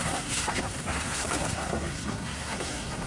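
Water splashing and sloshing as a person wades barefoot through a shallow pond, in irregular splashes with each step.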